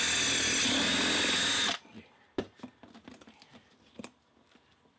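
Cordless drill running at full speed, boring a rivet hole through a metal pipe. It stops abruptly about two seconds in, and a few light knocks and clicks follow.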